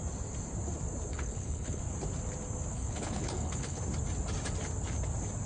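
Steady, high-pitched chorus of insects, crickets, over a low background rumble.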